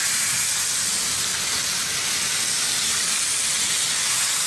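Beef steaks sizzling steadily and loudly in a hot, oiled ridged grill pan as they are laid in.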